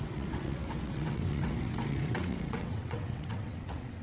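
Irregular sharp clicks and taps of lidded plastic juice cups being picked up and handled, two of them louder about halfway through, over a steady low motor hum.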